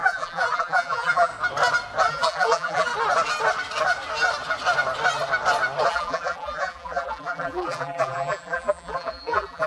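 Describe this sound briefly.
Canada geese honking.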